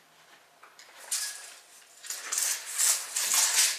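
Rustling and scraping of heavy canvas being handled on the floor while it is measured and marked, in several noisy bursts from about a second in.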